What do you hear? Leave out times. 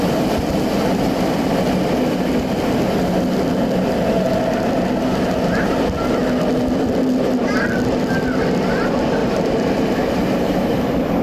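Tokyo Metro 8000 series subway train running at speed through a tunnel, heard from inside the car: a loud, steady roar of wheels on rail with a low steady hum underneath.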